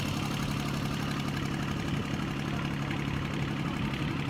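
Boat engine idling steadily with an even low hum.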